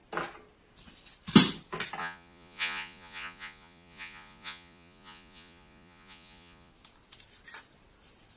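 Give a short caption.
Hard plastic toy MP40 BB gun being handled: scattered clicks and knocks as it is moved, lifted and set against the table.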